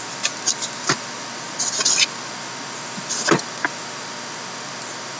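Sealed Upper Deck Ultimate hockey card boxes handled on a table: a few light taps and knocks, a brief rustle about two seconds in, and a louder knock about three and a half seconds in, with a lighter one just after.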